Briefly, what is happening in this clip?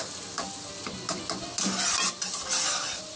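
Metal slotted spatula scraping and clinking against a metal kadai in quick irregular strokes as scrambled egg and onion are stirred, over the sizzle of the egg frying.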